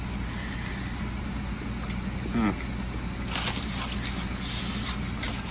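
A man chewing a mouthful of cheesesteak over a steady low background hum, with a short "mm" of approval about two and a half seconds in.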